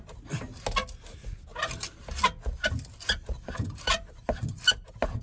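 Irregular knocks and clanks, roughly two or three a second, from the rusted rear exhaust section being worked and knocked loose by hand.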